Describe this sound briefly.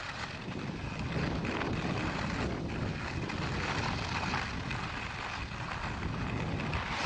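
Wind rushing over an action camera's microphone while skiing downhill, with skis hissing and scraping over groomed snow.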